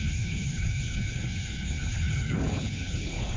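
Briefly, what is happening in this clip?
Zip line trolley pulleys running along the steel cable: a whine that climbs in pitch as the rider gathers speed, holds.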